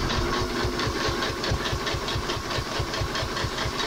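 High-shank computerized sewing machine stitching steadily, its needle going up and down at a rapid even rhythm while ruler-work quilting is sewn along a quilting ruler.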